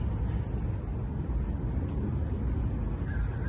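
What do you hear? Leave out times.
Steady high-pitched drone of insects.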